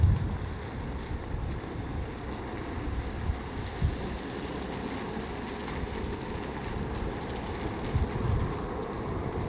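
Steady hiss of road traffic on a city street, with a few brief low thumps of wind buffeting the microphone.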